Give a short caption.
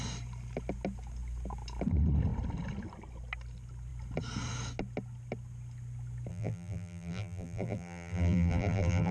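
A diver's regulator breathing underwater.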